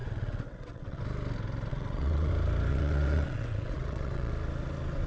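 Motorcycle engine running as the bike is ridden, heard from the rider's seat. It drops briefly about a second in, then picks up and is loudest from about two to three and a half seconds before settling.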